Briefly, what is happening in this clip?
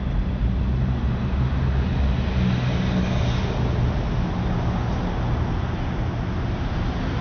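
Steady street traffic noise: a continuous low rumble of vehicles on the adjacent road, rising and falling as they pass.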